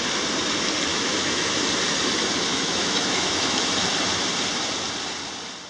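Steady rush of water flowing through the lake's outlet control structure, fading out near the end.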